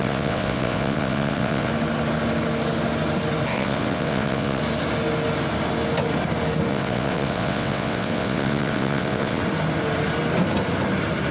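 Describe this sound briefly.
Volvo crawler excavator's diesel engine running steadily under load while its vertical ripper attachment breaks up overburden rock, with a steady drone and a few knocks as rock is struck.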